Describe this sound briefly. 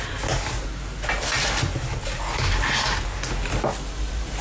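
Hands handling a sketchbook held open with metal binder clips: scattered clicks and knocks as the clips and pages are moved.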